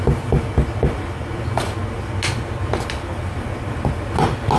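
Metal spoons stirring batter in a stainless steel mixing bowl: soft, regular knocks for about the first second, then a few scattered sharp clinks of spoon on bowl, the two loudest near the end.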